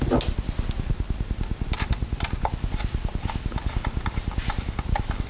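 Hand Torx screwdriver driving a screw into the camera bracket of a plastic tailgate handle: irregular light clicks and ticks as the screw turns and the hand shifts its grip.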